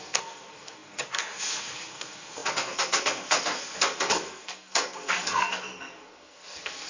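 A button pressed on an elevator car-operating panel, then scattered sharp clicks and knocks inside the small cab as the car travels, over a faint steady hum, with a brief short tone about five and a half seconds in.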